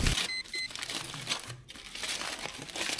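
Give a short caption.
Plastic bag and aluminium-foil food wrapping crinkling and rustling irregularly as delivered takeout is unpacked and unwrapped by hand.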